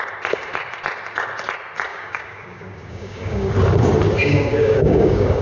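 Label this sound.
clapping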